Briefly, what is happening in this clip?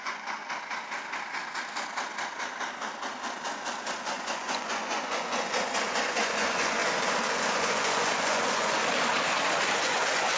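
Three-cylinder LNER K4 steam locomotive 61994 The Great Marquess working hard uphill, its rapid, even exhaust beats growing steadily louder as it approaches.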